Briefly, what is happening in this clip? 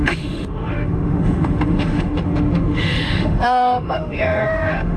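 Steady road and engine rumble inside a moving car's cabin.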